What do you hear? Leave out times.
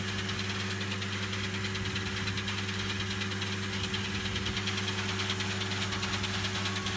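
Heavy machinery engine running steadily at a constant speed, a loud, unbroken drone.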